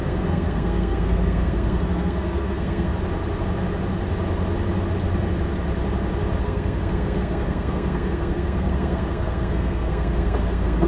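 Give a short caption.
Class 755 FLIRT bi-mode train heard from inside the carriage beside its power pack, with the diesel engines running steadily under way over a low rumble.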